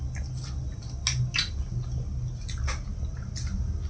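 Close-up eating sounds of a person eating by hand: wet chewing and lip smacks as a run of short, uneven clicks, loudest a little over a second in and again about three seconds in, over a steady low hum.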